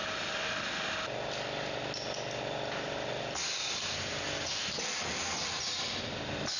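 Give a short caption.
Pneumatic under-cap aerosol filling machine at work.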